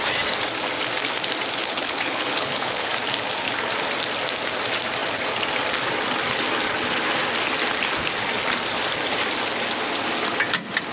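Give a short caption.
Chicken deep-frying in a vat of hot oil.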